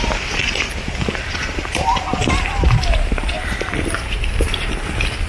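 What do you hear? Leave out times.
Small rockery waterfall in a garden.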